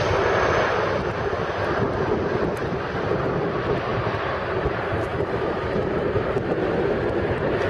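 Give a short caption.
A Boeing 767-300's jet engines running on landing.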